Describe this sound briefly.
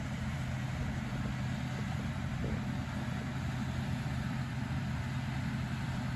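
Combine harvester cutting corn, its diesel engine and threshing running as a steady drone with a constant low hum.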